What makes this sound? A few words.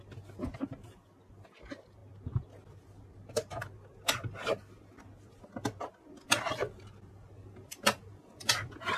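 electric screwdriver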